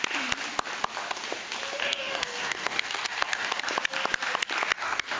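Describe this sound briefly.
Spectators applauding steadily, with many individual hand claps and a few voices mixed in.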